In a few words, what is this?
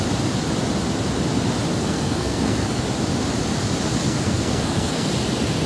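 floodwater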